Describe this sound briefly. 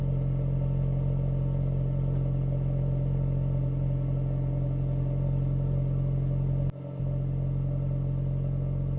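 Jaguar XE 25t's 2.0-litre turbocharged four-cylinder petrol engine with a custom exhaust, cold-started and heard at the tailpipe.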